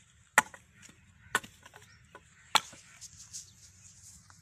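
Dry firewood sticks knocking down onto the ground as they are laid between bricks for a cooking fire: three sharp wooden knocks, about a second apart.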